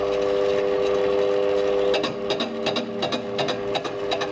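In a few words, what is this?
lathe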